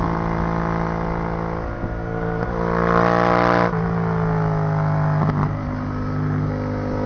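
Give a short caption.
Yamaha MT-07's 689 cc parallel-twin engine through an Arrow full exhaust system, ridden on the road. Several times it opens up and gets louder.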